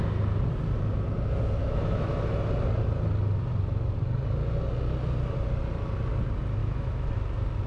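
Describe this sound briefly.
Motor scooter riding through street traffic: its small engine running steadily under road and wind noise.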